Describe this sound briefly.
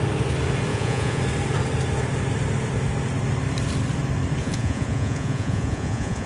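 Engine of a sweet corn harvester running steadily under load while picking, a constant low hum.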